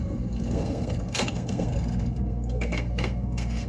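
Small handling clicks on a kitchen counter: one sharp click about one and a half seconds in, then a few fainter clicks, over a low steady hum.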